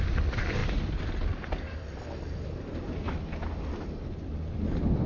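Wind buffeting an action camera's microphone as a downhill mountain bike rolls fast over a dirt trail, with tyre rumble and occasional short knocks and rattles from the bike, easing a little about two seconds in.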